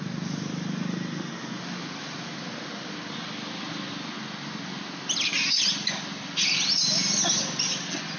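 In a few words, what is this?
vehicle engine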